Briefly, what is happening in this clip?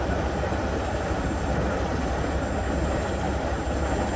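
Fuel tanker truck running its offload pump, a steady low mechanical drone as fuel is pumped out through the hoses.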